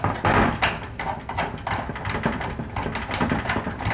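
Hand screwdriver snugging up a toggle bolt's screw through a fluorescent light fixture's sheet-metal housing: a run of irregular small clicks and scrapes, with one louder knock about half a second in.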